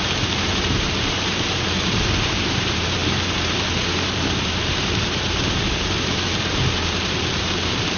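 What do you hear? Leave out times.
Suzuki Jimny driving: a steady low engine drone under an even hiss.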